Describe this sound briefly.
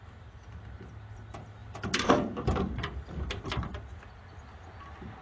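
A short run of metallic clicks and rattles, from a chainsaw's guide bar and chain being handled and fitted onto the saw.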